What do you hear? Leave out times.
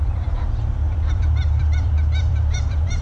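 Steady low rumble of wind buffeting the microphone.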